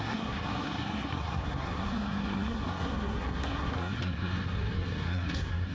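Square-body Chevrolet pickup's engine running hard at a steady, held pitch while dragging a weight-transfer pulling sled across dirt. The sound cuts off abruptly near the end.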